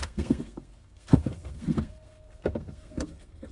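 Scattered knocks, bumps and scraping as loose items and the carpeted floor panel are handled and lifted out of an estate car's trunk, with the louder knocks about one and one and a half seconds in.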